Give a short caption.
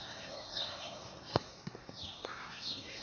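Many small birds chirping busily, short quick chirps overlapping one after another without a break.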